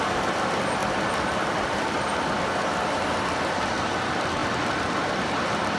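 Model freight trains running past, a steady rumble and rattle of metal wheels rolling on track and cars clattering, with no change over the few seconds.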